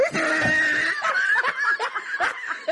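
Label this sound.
laughter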